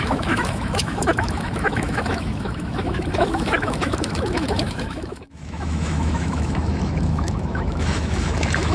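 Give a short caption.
A flock of mallard ducks quacking around the water's edge, with the swans and ducks jostling in the water.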